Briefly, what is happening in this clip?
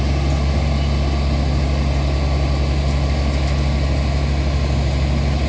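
Diesel engine running steadily on almond-handling machinery, a nut elevator with its nut cart.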